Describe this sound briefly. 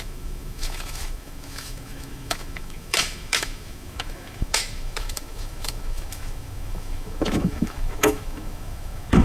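Scattered sharp clicks and knocks of hard plastic pads and blocks being handled and stacked into a travel trailer's storage compartment.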